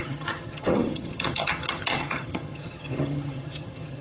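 Scattered light clicks and taps of small makeup items being picked up and handled, a brow pencil among them, over a low steady hum.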